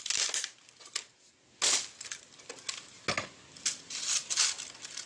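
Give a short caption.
Axe chopping a dry branch on the ground.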